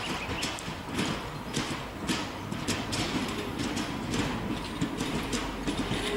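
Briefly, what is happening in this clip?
280 hp Walker diesel railmotor 91RM approaching, its wheels clicking over the rail joints and its engine rumble growing louder as it nears.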